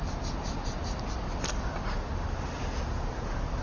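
Steady low rumble of background noise inside an air-supported sports dome. Faint rapid ticking runs through the first couple of seconds, and a single sharp click comes a little before the middle.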